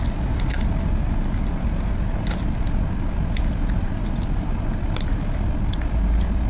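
Cat crunching dry kibble quickly, with scattered sharp crunches at an irregular pace over a steady low rumble.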